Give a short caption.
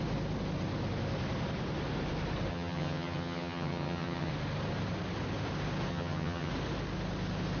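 A boat's engine running steadily under way, with water rushing past and wind on the microphone.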